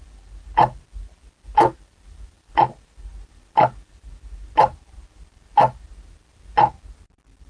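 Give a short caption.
Steady, quiet ticking like a clock.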